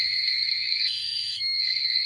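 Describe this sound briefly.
System Sensor horn strobe sounding in the temporal-three evacuation pattern.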